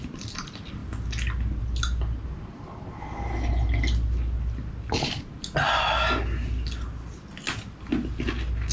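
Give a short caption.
Close-up chewing and crunching of food.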